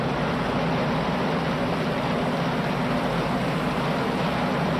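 A loud, steady rushing noise with a low hum underneath, unchanging throughout.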